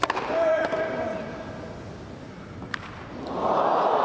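Tennis ball struck hard by a racket on a serve, with a short grunt just after the hit, then a second ball strike about three seconds in. Crowd noise swells near the end.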